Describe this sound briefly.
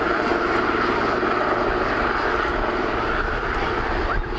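Sikorsky S-76 helicopter's twin turboshaft engines running with a steady turbine whine and the rapid beat of the rotor blades as it hovers low.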